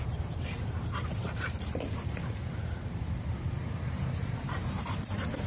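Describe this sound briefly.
A chow-mix dog panting as it plays with a soccer ball.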